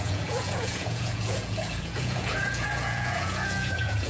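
A rooster crowing once, one long call starting a little past halfway, over a steady low hum.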